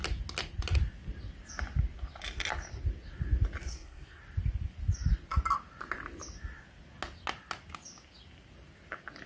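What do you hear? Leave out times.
Plastic toy fruit being handled and cut with a plastic toy knife: irregular clicks and knocks of hard plastic and short rasping rips as the cut pieces pull apart. Faint bird chirps repeat in the background.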